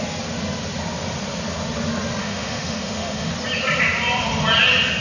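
Bumper cars running on a dodgem floor, a steady rumble of the cars rolling with the hum of their electric drive. From about three and a half seconds in, high-pitched voices call out over it.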